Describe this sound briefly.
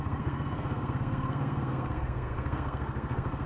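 Royal Enfield Thunderbird 350's single-cylinder four-stroke engine running while riding at low speed, a steady, even beat of exhaust pulses.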